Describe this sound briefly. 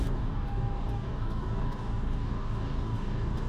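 Motor vehicle running steadily: a continuous low engine drone with road noise.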